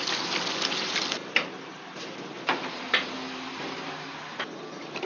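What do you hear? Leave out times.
Eggs sizzling and crackling as they deep-fry in a large wok of hot oil.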